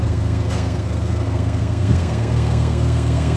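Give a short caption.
2004 Polaris Sportsman 600 ATV engine running, its low hum rising and falling in strength as the revs change.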